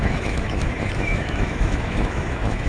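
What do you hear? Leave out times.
Steady wind noise on a small action camera's microphone and the low rumble of bicycle tyres on pavement while riding.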